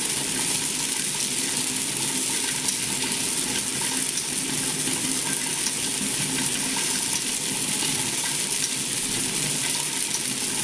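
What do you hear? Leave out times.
Electric star roller turning steadily, rice puffs tumbling and rustling against the inside of its plastic bucket over a steady motor hum, as they are coated with black powder.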